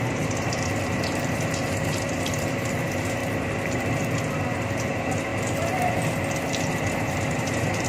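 Besan-battered bread pakoras deep-frying in hot oil in an iron kadai: a steady sizzle with small crackles.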